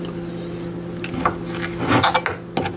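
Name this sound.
knife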